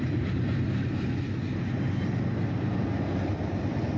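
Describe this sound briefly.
Freight train of refrigerated boxcars rolling past close by, its steel wheels rumbling and clacking on the rails.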